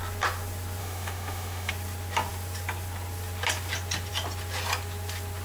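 Light, irregular clicks and taps of a SATA cable's plastic connector being fitted and handled on a computer motherboard, over a steady low hum.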